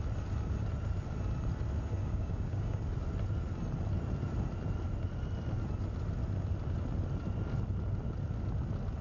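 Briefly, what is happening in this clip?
Off-road vehicle's engine running steadily while driving along a dirt and gravel trail, a constant low rumble with tyre and trail noise and a faint steady high whine on top.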